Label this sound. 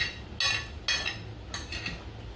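spoon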